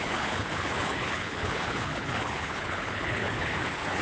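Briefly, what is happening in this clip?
Steady loud rush of river water flowing fast over rocks and a weir.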